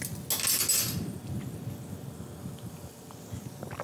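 Metal spoon stirring a drink in a glass, clinking and scraping against the glass for about a second near the start as it stirs up sugar settled on the bottom.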